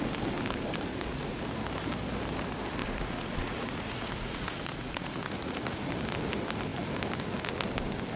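Steady rain, with many individual drops ticking sharply on a surface. A low rumble comes in near the end.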